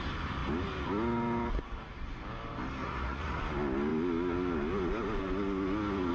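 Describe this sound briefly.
Motocross bike engine at race pace, revs rising and falling under the rider's throttle over wind and dirt noise on a helmet camera.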